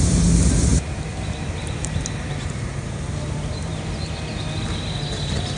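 Burn pile of oak branches crackling with scattered pops for about a second, then the sound drops abruptly to quiet outdoor ambience with only faint crackles. A faint, thin high note comes in near the end.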